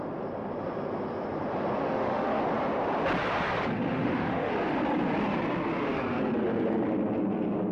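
F-4 Phantom II jet fighter's engines running at full afterburner during a carrier catapult launch, a loud continuous jet noise with a sudden louder surge about three seconds in.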